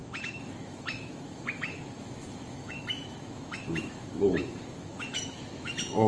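Pet white-eared bulbul giving a run of short, high, downward-sweeping chirps about once or twice a second while it begs for food. It is joined by a louder, lower sound near the end.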